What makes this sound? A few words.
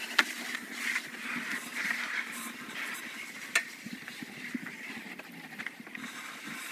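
garden hose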